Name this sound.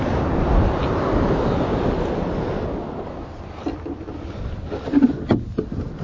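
wind and surf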